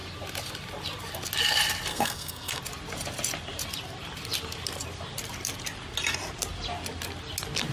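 Metal tongs and a slotted spatula clicking against a wide pan of boiling water as yellow noodle nests are turned in it, a few sharp clinks over a steady low rumble.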